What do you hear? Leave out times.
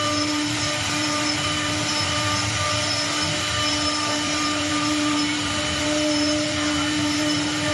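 The twin 3.5 kW air-cooled spindles of a double-head CNC wood router running together with a steady whine while their bits rout grooves along wooden planks, with the rushing noise of the cut.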